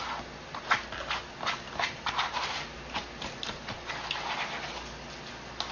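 A person eating a KFC Famous Bowl of mashed potatoes, corn, gravy and fried chicken close to the microphone: wet chewing and smacking with an irregular run of sharp clicks.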